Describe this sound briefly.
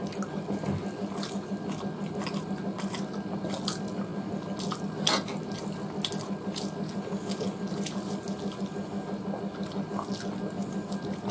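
Eating sounds: people eating rice and curry by hand from steel plates, with scattered short clicks and smacks of chewing and fingers on metal.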